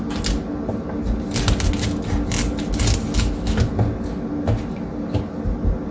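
Chef's knife cutting the leaves away from a raw cauliflower head on a cutting board: a string of short, crisp crunches and snaps, several a second, as the blade goes through the leaf stalks.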